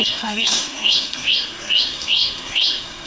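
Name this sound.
bird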